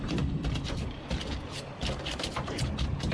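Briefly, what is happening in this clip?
A porgy being landed and flopping on the boat deck.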